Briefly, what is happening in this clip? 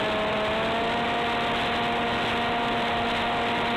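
Electric motor and propeller of a ParkZone F-27B Stryker foam flying wing whining in flight, heard through a camera taped to the plane, over loud wind rush.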